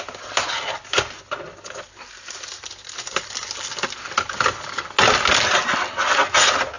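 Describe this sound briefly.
Packaging handled during an unboxing: plastic and paper wrapping crinkling and rustling, with cardboard scraping and small knocks.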